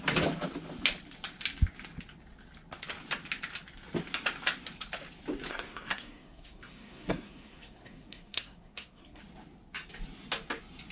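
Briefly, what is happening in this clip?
Hand tools and a meter being handled and set down: a scattered run of light, irregular clicks and clacks.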